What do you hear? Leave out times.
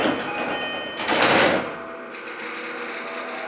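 Inside a JR East E233-series train car standing at a station: short beeping chime tones and knocks.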